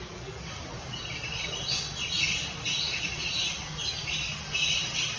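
A series of short, high-pitched chirping calls, starting about a second in and repeating every half second to a second, over a steady low background hum.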